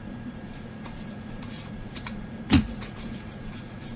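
Trading cards handled and sorted by hand: faint sliding and rustling of cardstock, with one sharp click a little past halfway through.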